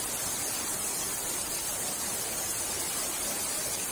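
Fast-flowing floodwater rushing down a flooded street: a steady, loud rush of water with no breaks.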